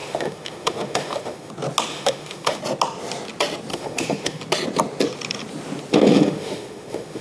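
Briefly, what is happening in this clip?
Metal retaining tabs on the back of a picture frame being pried up and bent back with a knife blade: a run of irregular small clicks and scrapes of steel on metal.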